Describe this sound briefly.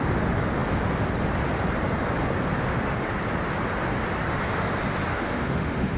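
A steady, even rushing noise with no distinct sounds in it.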